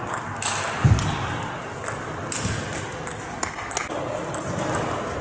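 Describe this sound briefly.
Table tennis balls clicking off bats and tables, in an irregular run of sharp clicks from the rally and from other tables in the hall.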